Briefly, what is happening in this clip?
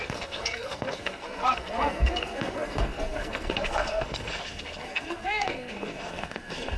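A basketball bouncing on a concrete court amid players' running footsteps, with short knocks throughout. People talk and shout.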